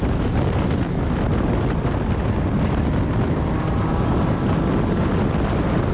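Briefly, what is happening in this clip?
Open-cockpit race car at racing speed: engine running hard under heavy wind buffeting on the microphone.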